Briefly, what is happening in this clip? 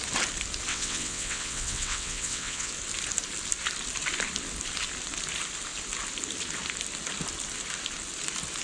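Rain falling on wet snow and leaf litter: a steady hiss with many single drops ticking sharply.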